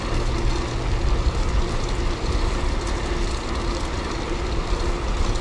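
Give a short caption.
Ride noise of an early-1990s Bianchi Alante mountain bike rolling along a road: a steady low rumble of wind and road noise that swells and eases, with a few light clicks.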